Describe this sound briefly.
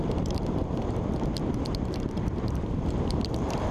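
Steady rush of wind and road noise on a motorcycle's GoPro at riding speed in rain, with raindrops striking the camera in frequent sharp ticks.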